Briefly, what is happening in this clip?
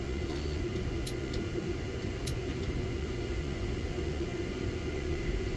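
Tower crane hoist running steadily as it starts lifting a heavy load, heard inside the operator's cab: an even low rumble with a steady hum and a few faint ticks.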